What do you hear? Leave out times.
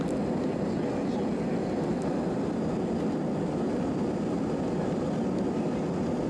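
Steady cabin noise inside a jet airliner taxiing on the ground: the engines run at taxi power under a rushing hum, with a faint high-pitched whine.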